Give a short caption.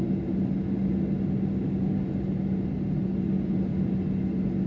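Cabin noise inside a Boeing 737-800.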